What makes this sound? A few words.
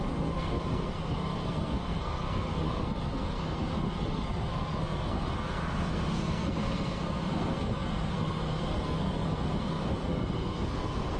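motorcycle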